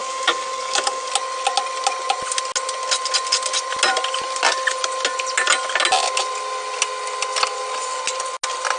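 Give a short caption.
Irregular metallic clicks and knocks from a car wheel change, as lug nuts, wheel and floor jack are handled, over a steady high hum.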